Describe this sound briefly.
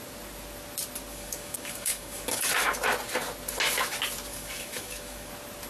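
Paper being handled and folded on a wooden table, with scattered sharp clicks and taps from a pen.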